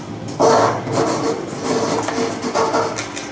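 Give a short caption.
A long aluminium ruler is set down and slid over kraft pattern paper, with the paper rustling.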